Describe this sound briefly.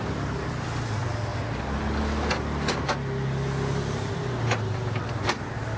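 Roadside street ambience: traffic running past.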